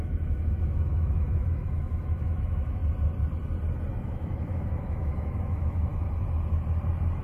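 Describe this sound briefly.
Eerie space-sound drone presented as the sound of Uranus's moon Miranda: a steady deep rumble.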